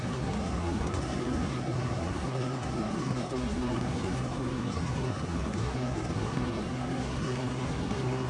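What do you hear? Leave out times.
Kubota M4-071D tractor's diesel engine running steadily under load, driving a Woods BW12 batwing rotary mower, with a steady high whine over the engine's drone.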